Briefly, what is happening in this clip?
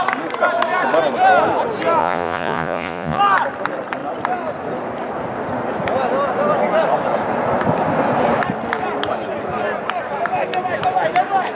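Players and coaches shouting and calling out across a football pitch during play, several voices overlapping in short bursts.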